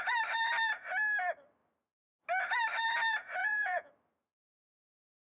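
A rooster crowing twice, the same cock-a-doodle-doo heard two times in a row, each crow lasting just under two seconds.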